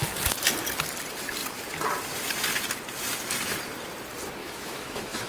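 Lump charcoal poured from a woven plastic sack into a metal mangal grill: a run of rapid clinks and rattles as the pieces tumble onto the metal and each other, dying down a little past halfway.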